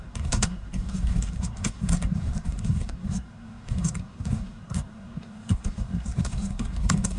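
Typing on a computer keyboard: a quick, uneven run of key clicks with a faint steady low hum underneath.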